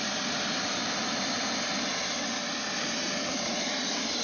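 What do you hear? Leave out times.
Home-made small turbojet gas turbine with a centrifugal compressor running on pumped kerosene: a loud, steady jet roar and hiss.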